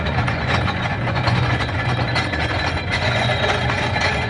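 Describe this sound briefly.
Apple grinder of an antique cider press crushing whole apples as they are fed into its hopper, a continuous crunching, rattling clatter.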